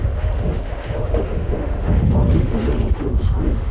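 Wind rumbling on the microphone aboard a drifting boat, with a faint, muffled voice in the middle.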